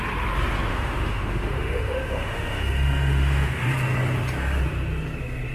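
A motor vehicle's engine rumbling in passing traffic, swelling louder about two and a half seconds in and easing after five.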